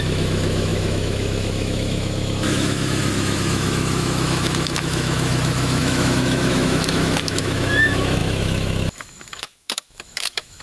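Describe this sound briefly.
A four-wheel-drive truck's engine running at low revs as the truck creeps over a laptop.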